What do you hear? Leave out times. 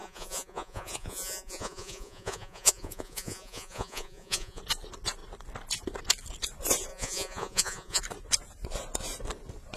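A person chewing and crunching food at close range, with frequent irregular sharp clicks and smacks of the mouth.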